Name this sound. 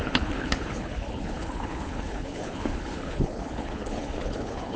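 bicycle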